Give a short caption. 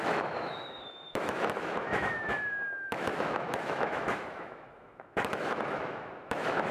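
Aerial fireworks going off in quick succession.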